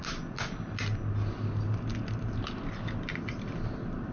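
Small eggs cracked against a stainless steel mixing bowl: a few sharp taps in the first second, then lighter clicks of the shell being broken open over the bowl.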